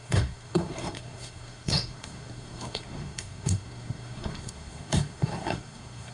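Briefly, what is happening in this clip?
Fingers pressing and kneading clear slime with yellow glitter mixed in, making sharp sticky clicks and pops as air pockets burst.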